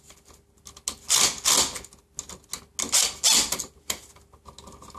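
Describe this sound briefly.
Irregular clicks, rattles and rustling of a metal wall outlet and stiff copper wires being handled as they are pulled out of an electrical box.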